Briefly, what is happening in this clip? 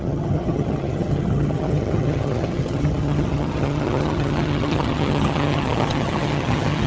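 Wind buffeting the microphone over a low motor hum.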